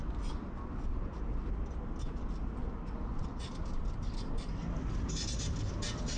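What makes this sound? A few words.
footsteps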